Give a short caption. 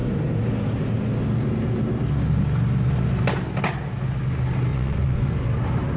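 A large pack of cruiser motorcycles riding in convoy, their engines running with a steady low rumble.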